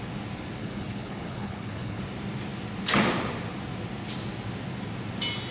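Mathews Lift 33 compound bow at 70 lb and 29.5-inch draw being shot: release, string and arrow strike merge into one sharp crack about two and a half seconds in, with a short ring-out. The arrow passes through the chronograph at about 289 fps.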